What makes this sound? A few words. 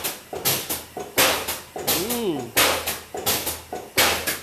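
spray machine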